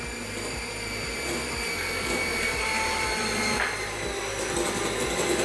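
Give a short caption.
Electric hand mixer running on its lowest speed, its beaters whirring through thick cream cheese in a glass bowl as it is mixed into a cheesecake batter.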